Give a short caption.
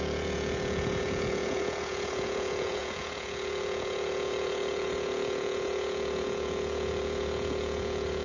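Small petrol engine driving a long-tail boat propeller, running steadily under way.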